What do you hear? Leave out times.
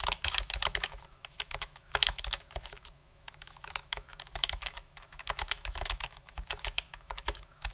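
Typing on an HHKB Pro 2 keyboard with stock, unlubricated Topre switches.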